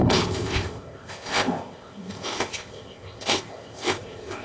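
Plastic cling film rustling and crinkling in several short bursts as vegetables are wrapped in it, over a low steady hum.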